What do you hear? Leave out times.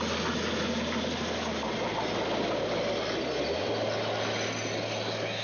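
A Harz narrow-gauge steam train passing close by: the locomotive goes past.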